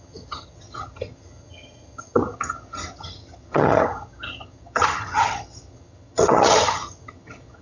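Kitchen handling noises while chicken is being put into a pot: a handful of sharp knocks and clatters, the loudest about three and a half seconds in.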